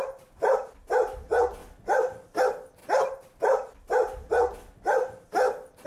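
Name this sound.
dog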